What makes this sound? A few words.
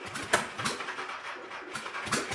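car engine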